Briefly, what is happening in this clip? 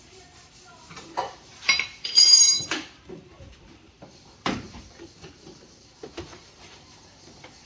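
Steel jack handle and spare-tire winch rod being fitted together and worked through the rear bumper: scattered knocks and scraping.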